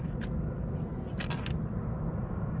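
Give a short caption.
Fillet knife cutting into a rockfish.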